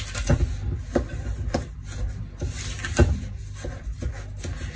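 Fingers kneading and squeezing buttered biscuit crumbs in a glass bowl: a soft, crumbly rubbing and rustling, with a few light knocks against the glass.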